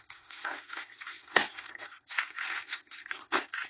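A cardboard perfume box being opened and the bottle's clear plastic wrapping handled: a run of irregular crinkles and crackles, with one sharper snap about one and a half seconds in.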